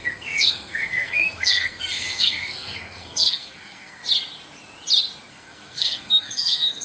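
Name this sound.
songbird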